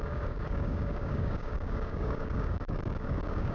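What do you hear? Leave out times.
Honda motorcycle cruising at a steady highway speed of about 75 km/h: a constant engine drone under heavy wind rush on the microphone, with no changes in speed or revs.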